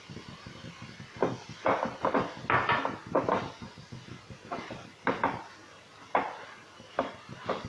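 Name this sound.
spatula stirring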